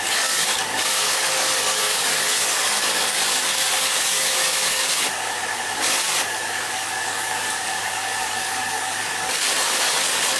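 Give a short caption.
Electric bench sander running with wood being sanded on it, the noise steady with brief dips several times.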